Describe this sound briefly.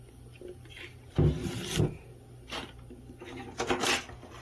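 Ice cubes and a plastic shaker bottle being handled: scattered clinks, clicks and knocks, a few of them sharp and loud.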